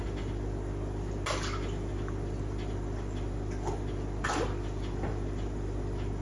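Steady low hum of running aquarium equipment with a faint hiss of moving water, broken twice by a brief sharp click, about one and a half and four and a half seconds in.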